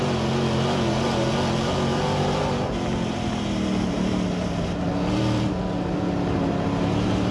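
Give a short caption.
Crate late model dirt race car's V8 engine running on track, heard loud from inside the cockpit.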